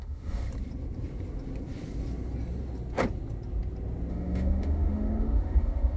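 Ram pickup truck's engine and road noise heard from inside the cab as it pulls out and accelerates onto the road: a steady low rumble, with the engine note rising in the second half and dropping near the end. One short sharp sound midway.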